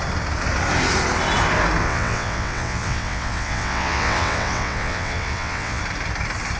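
Diesel truck engine running at idle with a steady rumble, with a hiss of traffic that swells a little near the end.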